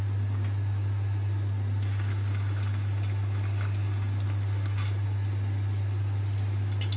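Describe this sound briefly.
A steady low hum, with faint sizzling of hot oil in a pan.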